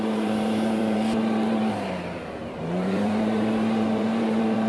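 Gas-powered backpack leaf blower running at full throttle with a steady engine whine. About two seconds in the throttle is let off and the pitch falls, then it revs back up a second later and holds at full speed.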